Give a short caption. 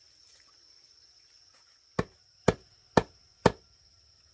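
Blade chopping bamboo.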